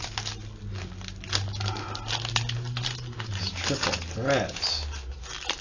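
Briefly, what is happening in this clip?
Foil wrapper of a trading-card pack crinkling and tearing as it is pulled open by hand.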